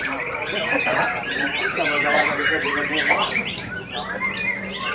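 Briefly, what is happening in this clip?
White-rumped shama (murai batu) singing without a break: a fast, dense run of whistles, trills and chatter.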